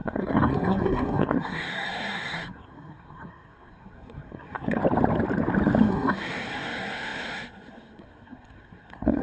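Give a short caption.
Scuba diver breathing through a regulator underwater.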